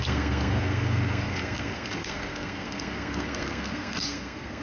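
Daiwa T3 SV baitcasting reel being cranked and handled: a low whir of the gears and spool turning in the first second and a half, then light metallic ticks with a sharp click about two seconds in and a louder one near the end. The reel runs smooth and quiet.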